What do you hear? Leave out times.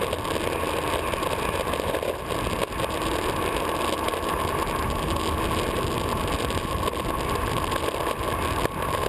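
Longboard wheels rolling fast on asphalt on a downhill run: a steady roar of the wheels on the road mixed with wind on the board-mounted microphone, dipping briefly a few times.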